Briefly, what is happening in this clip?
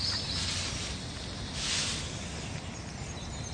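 Outdoor background noise with a steady low rumble, and small songbirds giving short, rapid, high trills several times in the background.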